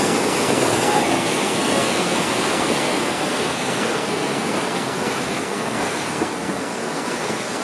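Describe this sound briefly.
Small ocean waves breaking and washing in.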